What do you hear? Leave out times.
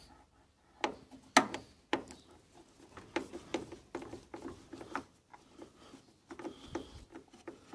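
Screwdriver working screws out of a washing machine's plastic detergent-drawer housing: irregular small clicks, scrapes and taps of metal on plastic, with a few louder sharp knocks.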